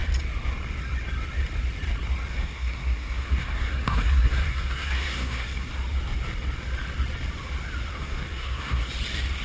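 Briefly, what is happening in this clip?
Low rumble from a helmet-mounted camera moving with the wearer.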